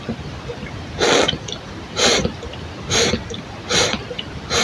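A person gulping a drink from a can: five short swallows about a second apart, the first the loudest.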